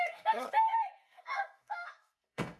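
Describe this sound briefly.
Young girls' excited voices.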